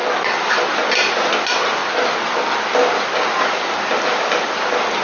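Squid stir-fry in sauce sizzling in a nonstick pot over high heat while a wooden spatula stirs it, with several sharp knocks of the spatula against the pot.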